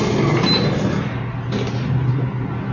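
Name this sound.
elevator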